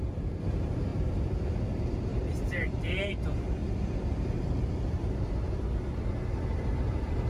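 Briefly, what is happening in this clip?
Engine and road noise of a car-hauler semi truck heard from inside its cab at highway speed: a loud, steady low rumble.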